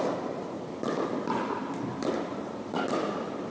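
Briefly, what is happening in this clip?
Pickleball paddles striking a hollow plastic ball back and forth in a doubles rally.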